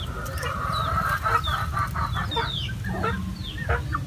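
Backyard chickens clucking, with short, high, falling chirps repeated several times over the clucks.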